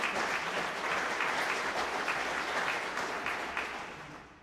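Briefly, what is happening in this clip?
Audience applauding.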